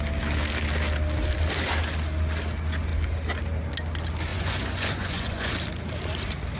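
Crackling, rubbing handling noise with a few sharp clicks, over a steady low engine hum.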